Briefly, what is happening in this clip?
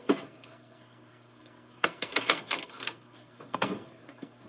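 Metal baking trays and a wire cooling rack clattering and knocking as they are handled and set down on a glass cooktop.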